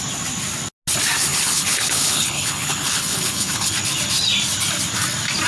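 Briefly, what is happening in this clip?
Hands rubbing a whole catfish with salt in water in a large aluminium basin: irregular wet sloshing, splashing and squelching in short bursts.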